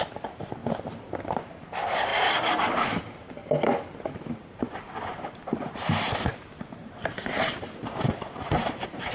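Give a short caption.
Unboxing a small cardboard gift box by hand: scraping and rustling as the box is turned and slid open.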